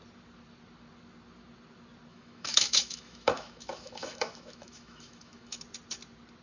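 Handling noises from a plastic power adapter and a metal tape measure moved about on a table: a short scraping rustle about two and a half seconds in, a sharp click about a second later, then a few light ticks, over a steady low hum.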